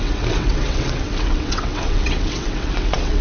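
A person chewing food with the mouth closed, with a few light clicks of a metal fork against a plate, over a low steady hum.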